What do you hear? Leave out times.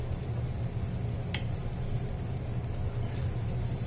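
Egg korma gravy sizzling and bubbling as it simmers in a pan, over a steady low hum. A wooden spatula stirs it, with a few sharp knocks against the pan.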